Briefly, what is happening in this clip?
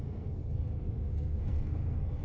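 VDL Bova Futura coach's diesel engine heard from inside the passenger cabin, a low steady drone over road noise.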